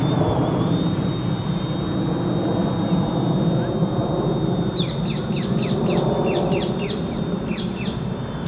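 Gaui 330XS electric quadcopter flying high overhead, a faint steady whine over a low background rumble. Birds chirp in quick falling notes over the second half.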